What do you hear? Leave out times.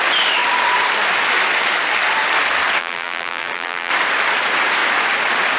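Concert audience applauding steadily.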